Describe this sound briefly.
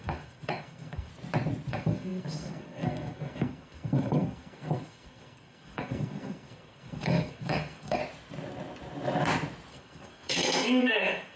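Knife cutting through a baked poppy seed cake with a toasted almond-flake topping: a run of irregular cutting strokes.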